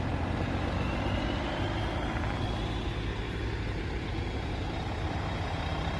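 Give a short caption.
Heavy diesel lorry engines running steadily as the trucks move off.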